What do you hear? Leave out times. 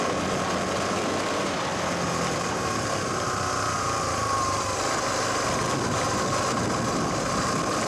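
A trail motorcycle's engine running while it rides a gravel forest track, its pitch rising and falling with the throttle, over a steady rush of wind and road noise.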